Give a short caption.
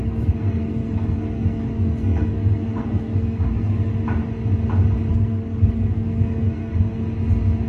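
Steady mechanical hum, like a kitchen appliance or fan running.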